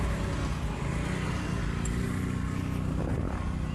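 A motor vehicle engine running steadily, with one sharp metallic clink a little past three seconds in.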